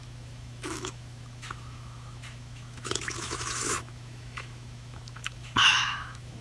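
Short breathy mouth sounds of a boy blowing and sipping at a drink bottle, three in all, the loudest near the end, over a steady low hum.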